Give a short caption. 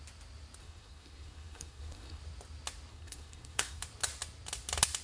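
Cedar kindling and paper burning in a wood stove, crackling with many irregular sharp snaps and pops.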